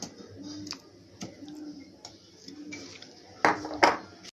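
Pieces of marinated chicken dropped one at a time into a plastic bowl of breadcrumb coating, making light soft taps, with two louder ones close together near the end. A faint regular ticking runs underneath, about once a second.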